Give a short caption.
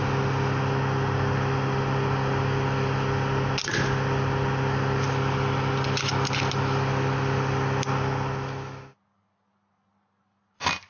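Steady hum of a ventilation fan, several constant tones, with a few light clicks of rifle and tripod handling.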